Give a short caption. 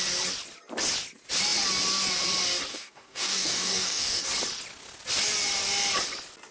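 Electric drill boring into the wooden edge of a door in several bursts that stop and start, its motor holding a steady pitch.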